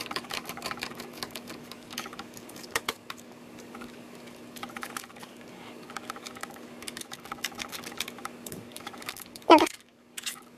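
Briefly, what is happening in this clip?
Small screwdriver working screws out of a plastic camera body, making clusters of rapid light clicks and rattles, with the camera being handled.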